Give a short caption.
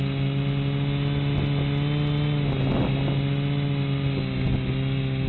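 A drone's motors and propellers humming steadily, heard from a camera mounted on the drone.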